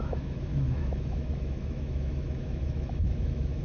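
Large multirotor agricultural spraying drone hovering, its rotors heard as a steady low rumble, with a brief bump about three seconds in.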